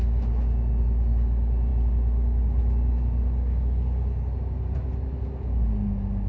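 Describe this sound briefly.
Interior of a KMB double-decker bus under way: steady engine and drivetrain hum with road rumble.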